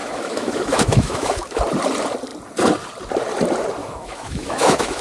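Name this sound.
water splashing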